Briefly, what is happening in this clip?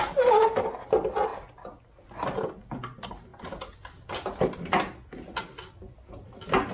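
A valve cover on a Toyota 2ZZ engine being worked back onto the cylinder head over a new gasket.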